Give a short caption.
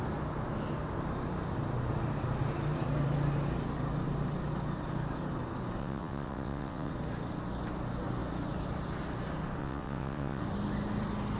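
Street traffic.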